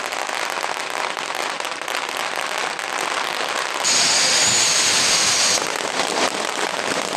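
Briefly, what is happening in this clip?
Firecrackers crackling and popping in a rapid, dense string.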